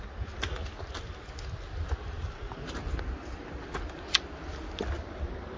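Footsteps scuffing and crunching on a steep dirt and stone slope, with scattered clicks of loose stones and twigs, the sharpest a little over four seconds in, over a steady low rumble.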